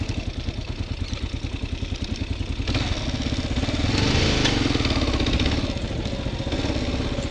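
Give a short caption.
Dual-sport motorcycle engine running while riding.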